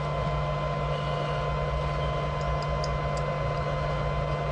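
Steady low room hum with a thin constant tone above it, and a few faint light ticks near the middle as small wires and a plastic plug are handled.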